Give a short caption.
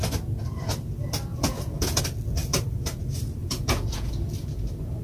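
Box cutter slicing packing tape and scraping on a cardboard shipping box: a string of irregular sharp clicks and short scrapes over a steady low hum.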